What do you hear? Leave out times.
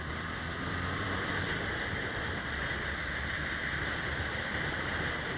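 BMW R1200GS flat-twin motorcycle riding along, heard through a bike-mounted action camera.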